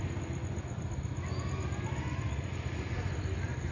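Steady low outdoor rumble with a constant thin high-pitched whine above it.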